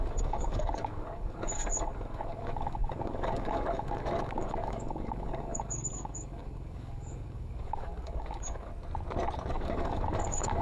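Mountain bike rolling down a dry dirt single track: tyres crunching over dirt and small stones, and the bike rattling over the bumps, with a few brief high squeaks.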